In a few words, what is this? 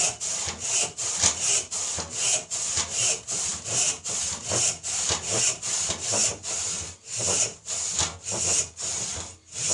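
handsaw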